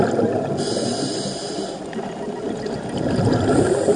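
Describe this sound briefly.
A scuba diver's regulator breathing, filmed underwater.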